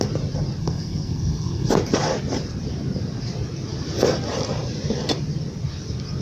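A kitchen knife knocking on a cutting board while a tomato is cut and seeded: four sharp knocks spread a second or two apart, the loudest about one and a half seconds in.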